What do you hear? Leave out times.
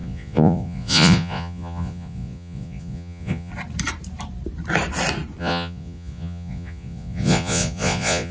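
A kitchen knife cutting avocado on a plastic cutting board: irregular taps and knocks of the blade against the board with some soft scraping strokes, and a few louder knocks.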